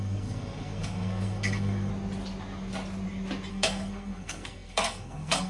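Metal chopsticks and spoons clicking and scraping irregularly against stainless-steel bowls and a serving tray while eating, with a steady low hum underneath.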